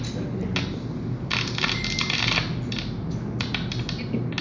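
Scattered sharp clicks and taps, with a crinkling rustle lasting about a second from about one and a half seconds in.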